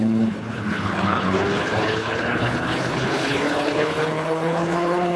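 A Nissan S14's engine revving hard in a drift, with its rear tyres squealing as they spin. The revs drop off sharply about half a second in, then climb steadily again.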